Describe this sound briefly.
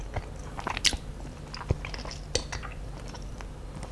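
Close-miked eating of ayam geprek (smashed fried chicken) by hand: bites and chewing, with many small sharp irregular mouth clicks.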